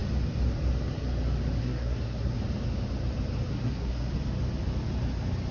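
Steady low rumble of a car heard from inside the cabin: engine and road drone with no distinct events.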